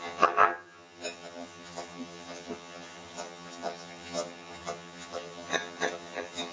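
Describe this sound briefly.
A wire whisk mixing beaten eggs into cottage cheese in a glass bowl, its wires tapping and clicking against the glass at an uneven pace.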